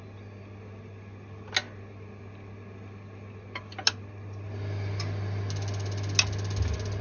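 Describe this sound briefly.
Vaillant combi boiler's diverter valve actuator humming steadily as its motor drives the spindle, which has just been refitted into the valve, with a few light clicks.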